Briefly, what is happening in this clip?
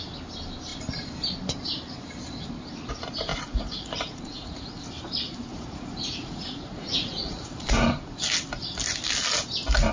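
A steamed chive and acorn-flour cake being turned out of a ceramic dish onto a glass cutting board, with a few sharp knocks of dish and knife on the glass.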